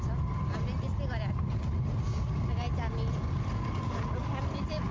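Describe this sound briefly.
Steady engine and road rumble of a moving vehicle heard from inside its canopy-covered back.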